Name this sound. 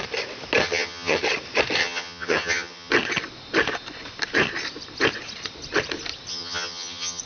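knife scraping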